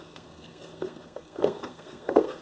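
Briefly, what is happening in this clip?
A few faint, scattered rustles and soft taps from handling things, with quiet gaps between them.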